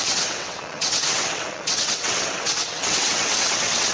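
Automatic rifle fire in long, rapid bursts that run almost without pause. It starts abruptly.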